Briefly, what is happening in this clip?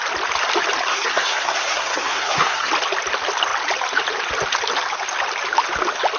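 Shallow stream running over stones beneath a shelf of ice: a steady rush and burble of water with small scattered plinks.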